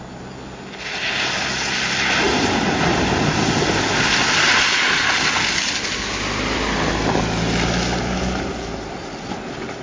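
Suzuki 4x4 driving past close by over a wet track: its engine running under a loud rushing of tyres through water and wet ground, loudest as it passes, then fading as it moves away.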